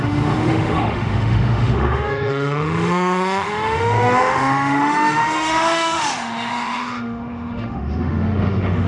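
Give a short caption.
Modified cars accelerating hard past one after another, their engines revving in rising and falling pitch.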